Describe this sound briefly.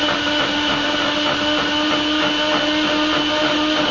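Electric countertop jug blender blending a jug of lassi.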